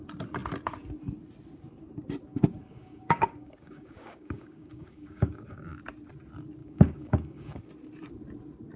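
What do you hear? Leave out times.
Handling noise from a cardboard box and a metal putty tin as the tin is slid out of its packaging and opened: scattered scratching, rustling and clicks, with a few sharper, louder clicks.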